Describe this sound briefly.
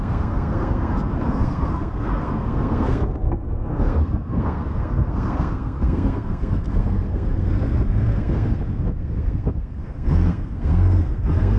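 Wind rushing and buffeting over the camera microphone on a moving Yamaha Cygnus 125 scooter, with the scooter's engine and road noise underneath.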